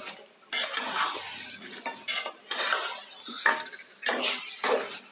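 Long metal spoon stirring and turning raw beef pieces in spice paste and oil in a metal pot, scraping and knocking against the pot in a run of irregular strokes, with the meat sizzling in the hot oil. This is the stage where the beef has just gone into the fried masala and is being turned to coat it.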